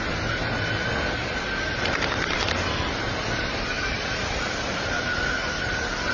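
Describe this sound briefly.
Distant emergency siren holding a faint steady tone over a steady wash of outdoor beach noise.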